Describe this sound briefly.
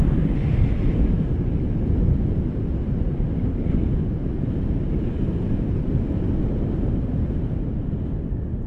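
Wind buffeting the microphone of a camera carried on a paraglider in flight.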